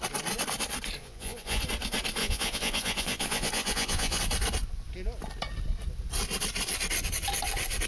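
Fast, continuous scratchy rasping and rubbing, breaking off briefly about a second in and again for over a second past the middle.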